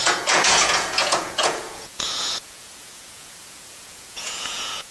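A metal retaining clip and the grill's infrared burner tray clicking and rattling as the clip is worked onto the burner's gas fitting by hand. Then come two short scraping sounds, one a little after two seconds in and one near four and a half seconds.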